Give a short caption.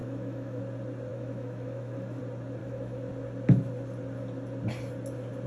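Steady mechanical hum in a small room, with the quiet scuffle of two puppies tussling on a towel.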